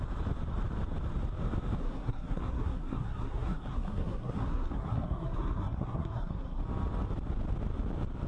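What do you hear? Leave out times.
A car driving at speed on a track, heard as steady wind buffeting on the microphone and tyre and road roar with the engine underneath.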